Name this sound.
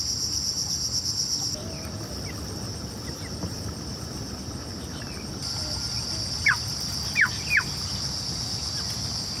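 insects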